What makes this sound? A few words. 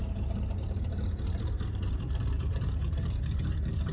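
car engine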